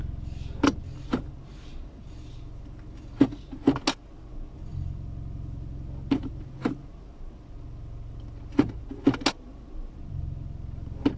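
Automatic (CVT) gear selector of a 2019 Chevrolet Spark being moved through its positions, clicking sharply in pairs and threes every couple of seconds, over the low hum of the idling engine, which swells at times. The shifting is done three times to work fresh transmission fluid through the clutches before the level is checked.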